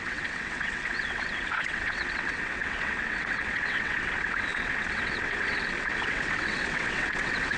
4 channel recording of little pond: hydrophones and small omni